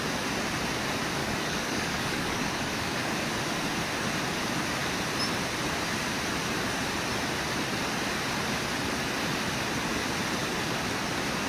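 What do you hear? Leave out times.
Steady rush of a river's white-water rapids and low waterfall, an even roar of falling and churning water that never changes.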